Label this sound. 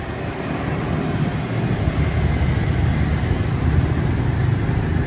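traffic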